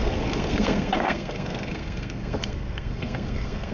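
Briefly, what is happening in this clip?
Mountain bike riding down a rough trail: a steady rumble of wind on the microphone and tyres on dirt and rock, with scattered knocks and rattles from the bike over bumps.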